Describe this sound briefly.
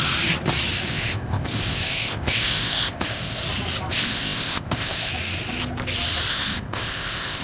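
Hand-sanding a color-washed wooden tabletop.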